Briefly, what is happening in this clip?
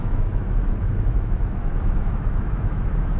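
Steady low rumble of a car driving on a snowy road, engine and tyre noise heard from inside the car, with a few brief swells.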